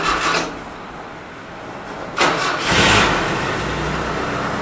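A pickup truck's engine is cranked by the starter, which stops about half a second in. A second crank comes about two and a half seconds in, and the engine catches, loudest as it fires, then settles into a steady idle. This is the first start after the truck has sat for a while, with a newly fitted clutch and a reinstalled starter.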